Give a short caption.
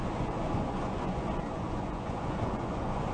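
Steady rumble of tyre and wind noise from a car driving at highway speed, heard from inside the cabin.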